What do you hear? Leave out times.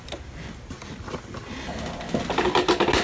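Plastic bag crinkling and plastic parts clicking as a cordless stick vacuum's dust cup and cyclone filter are handled and emptied over a lined trash bin.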